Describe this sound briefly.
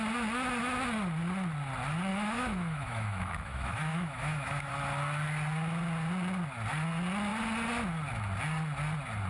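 The two-stroke engine of an HPI Baja 5B gas RC buggy, heard close from the car itself.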